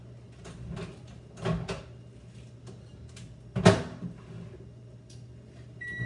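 Kitchen handling sounds: scattered knocks and clicks of cupboards and objects being moved, the loudest knock about three and a half seconds in. Near the end a short beep sounds and a steady appliance hum starts up.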